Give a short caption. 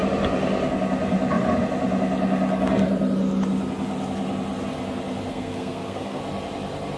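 Empty front-loading washing machine running its wash cycle, the drive motor humming steadily as the drum turns.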